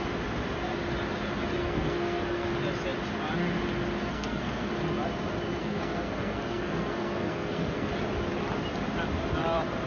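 Busy railway platform beside a standing ICE high-speed train: a steady machine hum that fades in and out, over a constant wash of background voices and station noise.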